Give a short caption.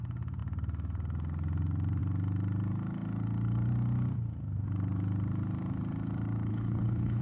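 Royal Enfield Classic 350's single-cylinder engine accelerating.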